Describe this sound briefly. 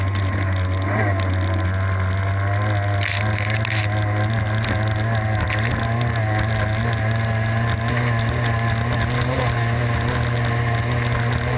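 Racing boat's engine running hard at speed, heard from an onboard camera at water level along with rushing water and wind.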